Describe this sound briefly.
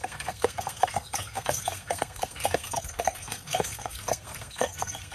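Steady clip-clop of a pair of carriage horses' shod hooves walking on a packed dirt trail, a continuous run of quick, overlapping hoofbeats.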